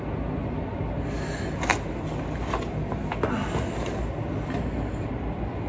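A few small sharp clicks and taps from handling a small model steam locomotive's chassis and gears while oiling them, the loudest about one and a half seconds in, over a steady low background hum.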